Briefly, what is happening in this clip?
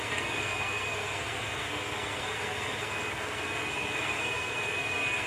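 Steady mechanical hum and whir of a running motor-driven appliance.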